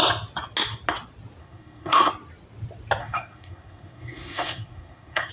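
A metal spoon clicking and tapping against a glass mixing bowl and a small serving bowl while cornflour is spooned in: a quick run of sharp ticks in the first second, then a few more spread out, with a soft brushing sound a little past the middle.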